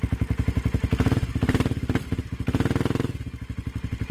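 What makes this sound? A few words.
motorcycle engine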